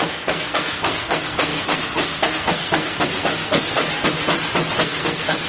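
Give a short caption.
Two-foot-gauge steam locomotive working toward the listener.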